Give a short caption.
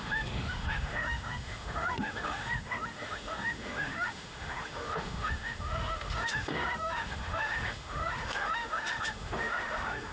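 A large flock of snow geese passing overhead, many birds calling at once in a dense chorus of short, high honks.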